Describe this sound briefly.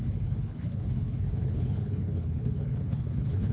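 Motorcycles riding past, engines running with a steady low drone and revving up as they accelerate away.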